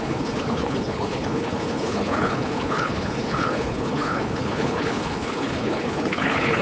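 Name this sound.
outdoor ambience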